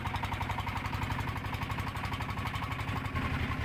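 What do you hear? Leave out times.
Boat engine running steadily with a rapid, even puttering.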